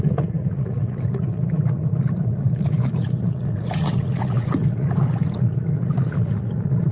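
A boat's engine running steadily as a low, even hum, with scattered splashes and knocks of water against the hull, busiest in the middle, as a swimming monkey reaches the boat.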